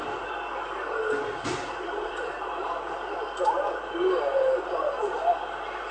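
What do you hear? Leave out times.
Yaesu FT-450 transceiver receiving on the 27 MHz CB band: a steady hiss of band noise with faint, garbled distant voices.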